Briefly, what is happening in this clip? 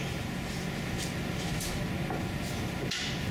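Classroom room tone: a steady hum with a few sharp knocks and clicks scattered through it.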